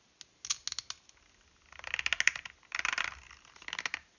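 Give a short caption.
Metal front axle of a small RC crawler turned by hand: a few scattered clicks from handling the parts.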